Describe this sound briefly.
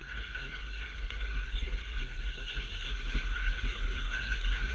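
Rushing airflow over a hang glider's wing-mounted camera in flight: steady, heavy wind rumble on the microphone with a continuous high whistle running through it.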